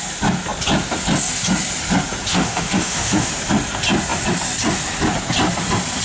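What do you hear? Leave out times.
Churchward 4200 class 2-8-0 tank engine No. 4270, a two-cylinder GWR steam locomotive, working a train as it approaches.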